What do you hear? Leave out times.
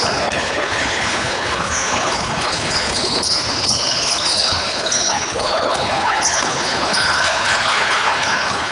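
Indoor basketball game: sneakers squeaking on a wooden court, the ball bouncing, and players' indistinct calls echoing in a large gym.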